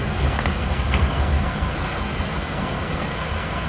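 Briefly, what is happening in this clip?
Fendt 516 Vario tractor running a front-mounted Dalen snow blower under load, throwing snow and ice up the chute into a dump truck, over a low engine rumble.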